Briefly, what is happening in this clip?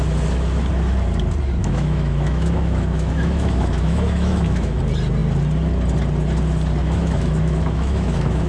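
Polaris RZR side-by-side's engine running under way, its note rising and falling several times as the throttle goes on and off.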